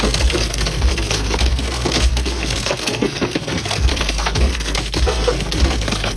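Hail pelting a car's roof and windshield, heard from inside the cabin: a loud, continuous clatter of dense hard impacts.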